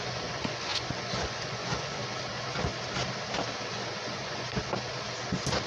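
Kitchen knife cutting raw potato slices into fry strips on a plastic cutting board: irregular knocks of the blade against the board, several close together in the second half. A steady low hum runs underneath.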